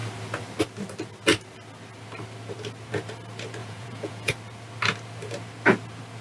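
Screwdriver tightening the case screws of a FrSky Taranis X9D radio transmitter: faint, irregularly spaced clicks, about half a dozen in all.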